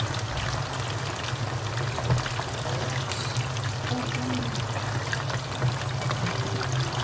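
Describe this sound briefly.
Pieces of coated beef deep-frying in hot oil in a wok.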